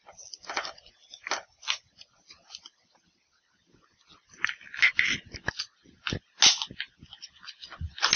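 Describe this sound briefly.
Clear plastic doll packaging being handled and cut open with scissors: a string of short crinkles, snips and clicks.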